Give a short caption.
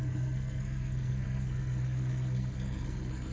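Car engine idling steadily.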